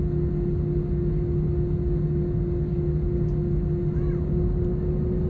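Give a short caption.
Airbus A321-211's CFM56 jet engines heard from the cabin over the wing.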